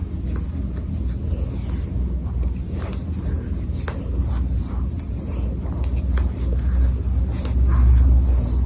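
Soft rustling and rubbing of hair as long braiding hair is handled and twisted into a braid by hand, heard over a low steady hum that grows louder near the end.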